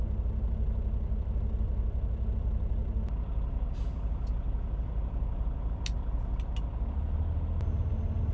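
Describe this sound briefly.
Heavy truck's diesel engine idling steadily in the cab while the air compressor builds brake-system pressure.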